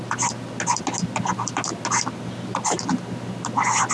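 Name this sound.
stylus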